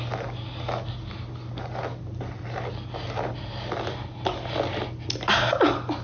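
Hairbrush dragged through dry, tangled natural hair: a series of short rasping strokes, louder near the end. A brief voice sound comes about five and a half seconds in.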